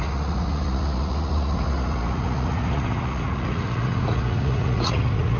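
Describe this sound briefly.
Passenger train passing at close range: the cars' wheels clicking over rail joints, building steadily louder.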